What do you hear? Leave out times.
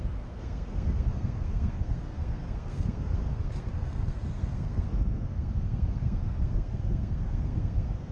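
Strong wind buffeting the camera microphone in a steady low rumble, over the rush of a fast-flowing river.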